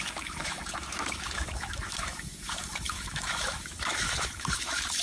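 Hands splashing and sloshing in shallow muddy water while groping for fish, in irregular small splashes, with one sharp click about half a second in.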